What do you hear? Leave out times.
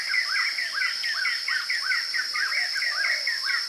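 Outdoor nature ambience: birds chirping in long runs of fast, repeated notes with short pauses, over a steady high-pitched insect drone.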